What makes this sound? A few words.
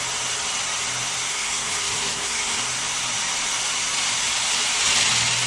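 power drill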